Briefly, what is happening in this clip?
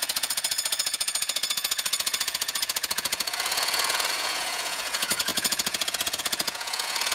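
Handheld jackhammer chiselling into mortared fieldstone masonry: a loud, rapid, continuous stream of hammer blows.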